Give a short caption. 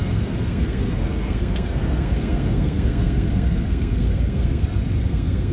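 Tunnel car wash dryer blowers heard from inside the car: a steady low roar with a faint high whine, growing louder as the car moves through the drying stage.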